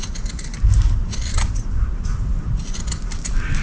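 Fabric scissors snipping through quilted layers of fabric and batting, trimming the excess around a curved edge in a run of short, irregular cuts.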